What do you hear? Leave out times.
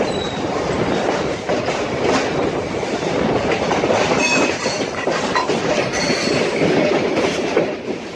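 SuperVia Série 500 electric commuter train running, heard from an open window: a steady rumble of wheels on rail with irregular clickety-clack over joints and switches and some wheel squeal.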